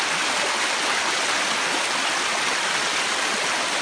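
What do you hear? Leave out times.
Shallow creek running over rocks, a steady rush of water.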